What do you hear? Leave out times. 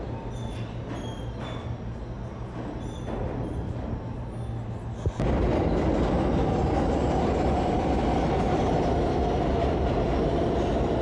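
R160 New York City subway train running through the station: a loud rumble and rattle of wheels on rails, with wheel squeal and a slowly falling tone.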